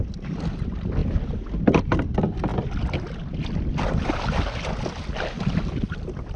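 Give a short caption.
Steady low wind rumble on the microphone, broken by sharp knocks and bursts of splashing water beside the kayak.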